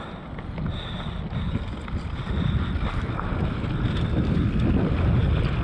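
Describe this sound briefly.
Mountain bike descending a dry dirt singletrack, heard from a camera on the rider: wind buffeting the microphone over the rumble of the tyres on dirt and short rattles from the bike. It grows louder as the speed picks up.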